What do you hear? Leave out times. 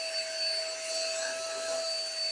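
Handheld vacuum cleaner running steadily with a high motor whine, its nozzle moving over a Labrador's coat.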